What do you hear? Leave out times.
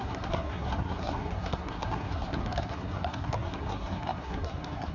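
Many shod horses' hooves clip-clopping on a paved road, from a horse-drawn carriage and its mounted escort; the hoofbeats overlap in an uneven patter over a steady low rumble.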